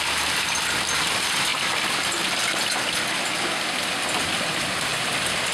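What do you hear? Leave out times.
Hailstorm: hail and heavy rain pelting down in a dense, steady hiss with scattered sharp ticks.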